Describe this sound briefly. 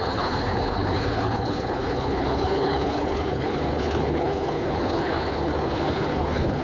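Diesel locomotive engine running with a steady low drone.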